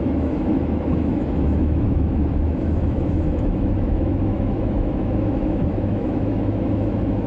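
Porsche Macan's twin-turbo V6 pulling up a steep dirt hill climb at steady throttle, heard from inside the cabin as a steady low drone.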